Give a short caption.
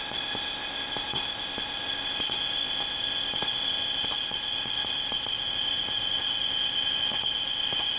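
High-pitched whine inside a single-engine light aircraft's cockpit during the landing.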